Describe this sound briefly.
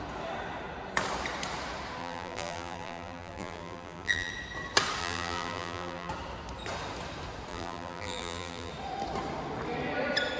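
Badminton rackets striking a shuttlecock during a doubles rally.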